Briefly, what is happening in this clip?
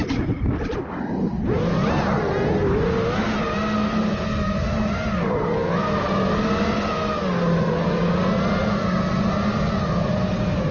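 Motors and propellers of a 5-inch FPV quadcopter, iFlight Nazgul Evoque F5, whining close up from the onboard camera. The pitch wavers up and down as the throttle changes.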